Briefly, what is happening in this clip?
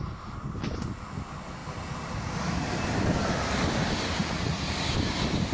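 Double-deck Intercity 2 train passing close alongside a station platform.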